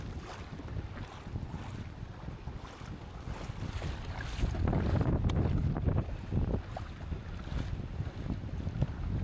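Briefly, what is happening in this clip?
Wind buffeting the microphone over choppy water rushing and splashing along a moving kayak's hull.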